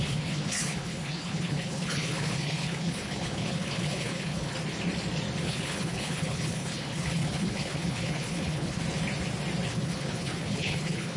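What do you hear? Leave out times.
Hot oil sizzling steadily in a kadai as stuffed brinjals are put in one at a time, with a few light clicks and a steady low hum underneath.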